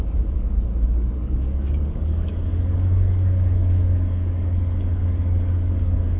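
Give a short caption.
A steady low rumble.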